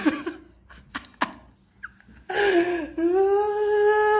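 Baby's voice: a short cry at the start, then a long drawn-out wail held at one high pitch for about two seconds, beginning a little after halfway. Two faint clicks come between them.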